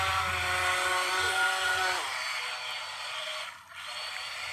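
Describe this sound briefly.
Electric RC speedboat motor on a 14-volt battery starting up and spinning its propeller, a whine that rises in pitch and settles as the boat speeds off through the water.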